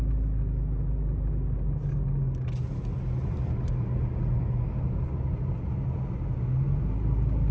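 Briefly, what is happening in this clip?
Car engine and road noise heard from inside the cabin while driving, a steady low rumble.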